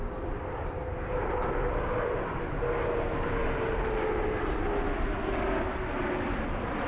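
A formation of CT-114 Tutor jets passing overhead, their turbojet engines making a steady jet roar with a whine that slowly falls in pitch. The roar grows louder about one and a half seconds in.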